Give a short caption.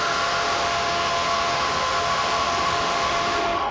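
Air horn of Pennsylvania Railroad EMD E8 diesel locomotives blowing a series of blasts as the train approaches: a long blast, a short one.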